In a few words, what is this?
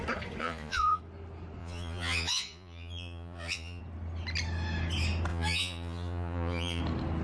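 lorikeet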